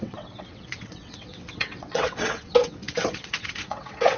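Fresh leafy greens being snapped and torn apart by hand, stems breaking and leaves rustling in a series of short, crisp crackles.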